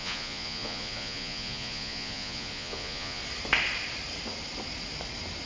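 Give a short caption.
Paper napkin machine running with a steady hiss and a high, even whine, no clear rhythm.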